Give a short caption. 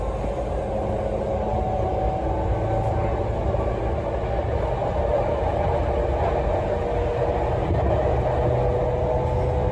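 E231 series electric train heard from inside the passenger car as it pulls away from a station: a motor whine climbs slowly in pitch as the train gathers speed, over a steady running rumble.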